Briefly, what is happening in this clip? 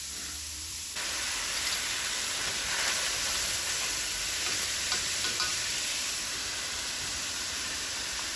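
Shredded cabbage and sliced sausage sizzling in a hot pan as they are stirred: a steady frying hiss.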